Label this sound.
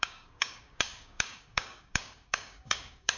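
hammer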